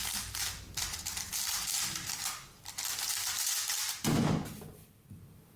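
Plastic 3x3 speedcube clicking and clacking rapidly as its layers are turned fast, then one sharp thump about four seconds in as the solve is stopped.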